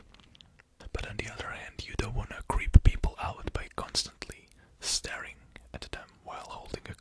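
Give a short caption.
A man whispering very close into a microphone, the words indistinct.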